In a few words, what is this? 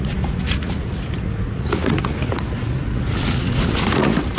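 handling noise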